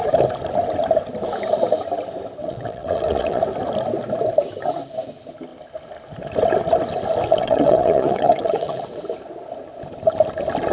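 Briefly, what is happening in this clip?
Scuba regulator exhaust bubbles underwater.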